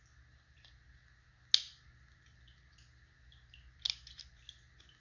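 Small clicks and taps of plastic parts of a teeth-whitening LED light being pressed together in the hands, with one sharp snap a little under two seconds in and a few more clicks near the end.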